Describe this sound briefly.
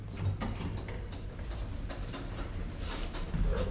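A 1984 KMZ passenger lift working: a low hum that grows louder, with many sharp clicks and knocks from its mechanism.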